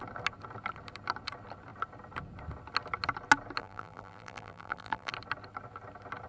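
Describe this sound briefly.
Rain falling on a car's roof and windscreen, heard from inside the car as a steady hiss full of sharp, irregular drop impacts.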